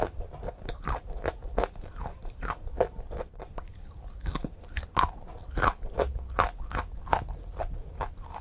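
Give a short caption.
Close-up crunching and chewing of chunks of Ural edible clay, a steady run of sharp, crackly bites and crunches.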